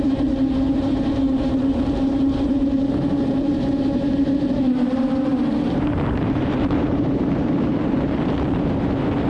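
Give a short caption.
Traxxas Aton quadcopter's motors and propellers humming steadily in flight, heard through the GoPro mounted on the drone.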